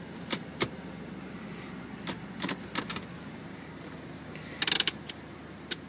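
Clicks and clacks of a 2007 Dodge Nitro's automatic gear shifter and handbrake lever being handled, over a steady low engine idle; the loudest rattle of clicks comes about five seconds in.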